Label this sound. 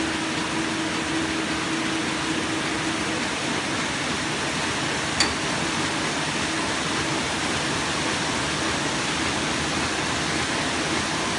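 saddle stitcher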